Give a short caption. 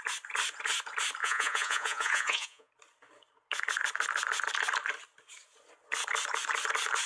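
Spray bottle being pumped very fast, giving long runs of quick hissing sprays that follow one another without a break and stop briefly a few times.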